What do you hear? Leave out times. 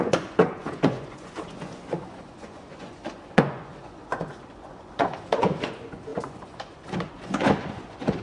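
A wheel-arch liner being pulled and worked out of the front wheel well: irregular knocks, clatters and scrapes as the liner is flexed against the arch and suspension.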